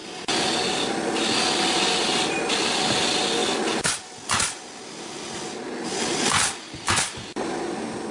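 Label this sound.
nail gun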